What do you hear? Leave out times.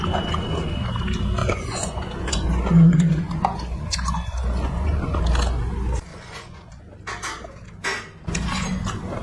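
Close-miked chewing and mouth sounds of people eating rice and curry with their hands, with scattered sharp clicks and smacks.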